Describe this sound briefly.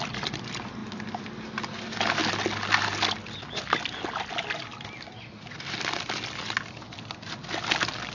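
Hands crumbling sand-cement chunks into a bucket of water.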